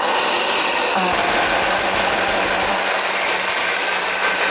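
Countertop blender switched on and running steadily on cooked broccoli. The purée is too thick, so the blade spins without catching the broccoli.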